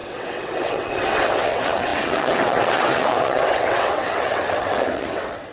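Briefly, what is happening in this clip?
Twin J79 turbojets of an F-4EJ Kai Phantom II on final approach: a high, slightly falling whine over a rushing jet noise that swells as the jet comes close.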